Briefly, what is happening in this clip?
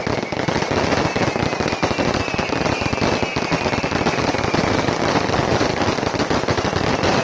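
Aerial fireworks going off in a dense, continuous crackling and popping barrage, with a few faint whistles sliding slowly down in pitch.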